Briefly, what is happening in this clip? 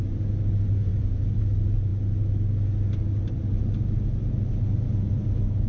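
Scania S520's 16-litre V8 diesel engine running with a steady low drone, heard from inside the truck's cab.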